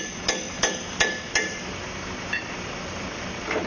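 Hammer striking steel at a boom truck's winch drum: five quick blows, about three a second, each with a short metallic ring, stopping about one and a half seconds in. One or two faint taps follow.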